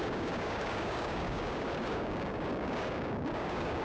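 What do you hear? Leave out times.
Heavy wind noise buffeting the microphone over the rotor and motor noise of an electric Compass 6HV RC helicopter in fast flight.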